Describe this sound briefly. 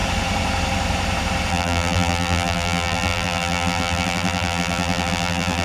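Alon A2 Aircoupe's four-cylinder engine and propeller droning steadily in flight, heard from inside the cabin.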